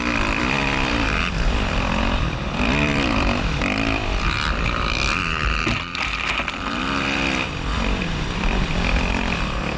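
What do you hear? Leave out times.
Dirt bike engine revving up and down over and over as the bike rides across sand dunes, with wind noise rushing over the microphone.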